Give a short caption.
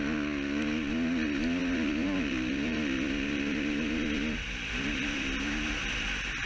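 Dirt bike engine revving up and falling back as the rider works the throttle along a trail, over steady wind noise on a helmet-mounted microphone.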